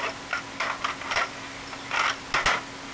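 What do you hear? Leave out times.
Irregular light clicks and taps.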